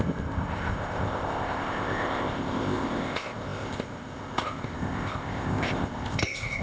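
A baseball bat hits a pitched ball about six seconds in, a sharp crack followed by a short ringing ping; a couple of lighter knocks come a few seconds before it. Steady wind and traffic noise runs underneath.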